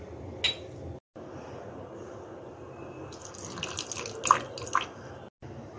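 Water poured from a steel bowl into a steel mixer-grinder jar, with a few sharp clinks of steel on steel about four and five seconds in.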